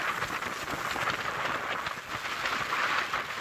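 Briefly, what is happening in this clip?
Ocean surf breaking and washing up a pebble beach: a dense rushing hiss that swells and eases as the waves come in.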